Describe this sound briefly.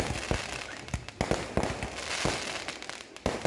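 Festival fireworks display going off: aerial shells bursting in sharp bangs that come thick and fast at an irregular rate, over a continuous noisy wash between them.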